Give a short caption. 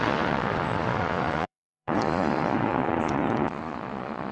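Steady rush of wind and road noise in an open-top convertible on the move.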